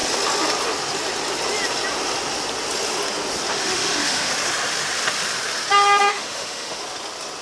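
A vehicle horn gives one short toot about six seconds in, over a steady background of engine and road noise heard inside the cab.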